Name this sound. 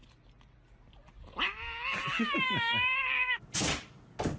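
cat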